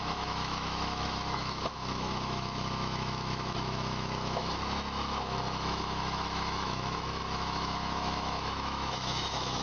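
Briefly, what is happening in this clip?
Small engine of a compact firewood processor running steadily under load as logs are sawn and split, with a few sharp knocks of wood scattered through it.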